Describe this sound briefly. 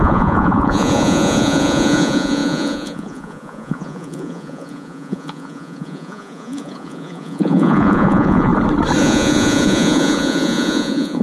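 Scuba diver breathing through a regulator.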